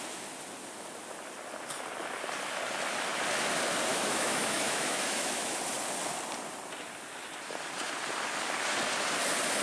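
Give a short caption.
Surf of a rough Black Sea breaking on the shore: a loud, rushing wash that swells and eases, falling back in three short lulls between waves.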